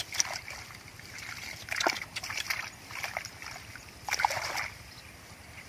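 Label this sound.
splashing water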